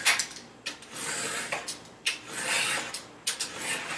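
Utility knife (box cutter) blade drawn through thick grey cardboard along a ruler: about four scraping cutting strokes, with sharp clicks between them.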